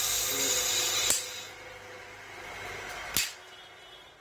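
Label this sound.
mixer grinder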